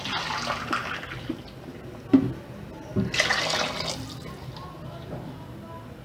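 Already-boiled water poured from a jug into a pot of vegetable stew, splashing in two pours a few seconds apart, with a short knock between them.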